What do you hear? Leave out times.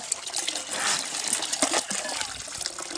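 A brass ladle scooping water from a hole in river ice and pouring it into a metal pail.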